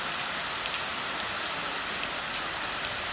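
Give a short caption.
Steady rain falling on wet paving stones and puddles: an even hiss full of small drop splashes and ticks.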